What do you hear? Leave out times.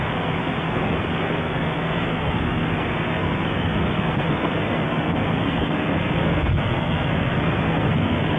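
Explosion at Popocatépetl volcano, heard through an amplified webcam microphone. A steady hiss with a low hum builds up.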